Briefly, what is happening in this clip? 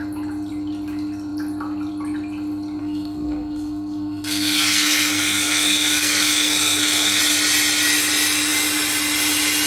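Tormek sharpening machine's motor running with a steady hum.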